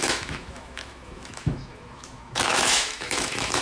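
A deck of tarot cards being riffle-shuffled by hand: a few soft clicks of the cards, then, about two and a half seconds in, one loud, brief riffle as the bent halves are released and fall together, followed by a few light clicks as the deck is handled.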